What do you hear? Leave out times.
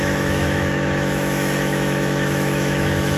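Kärcher K4 electric pressure washer running, its motor and pump giving a steady hum under the hiss of the spray jet.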